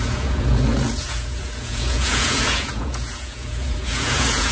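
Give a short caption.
Sponges soaked in sudsy pine-cleaner water being squeezed and worked: wet squishing and the sizzling fizz of the suds, rising and falling in several swells.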